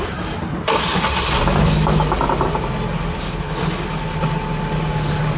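A sharp click about half a second in, then a Ford car's engine cranks briefly on the starter, catches and settles into a steady idle.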